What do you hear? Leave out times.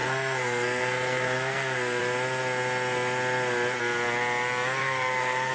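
Stihl 070 two-stroke chainsaw running at full throttle, cutting into the trunk of a large hardwood tree, its pitch wavering slightly under load.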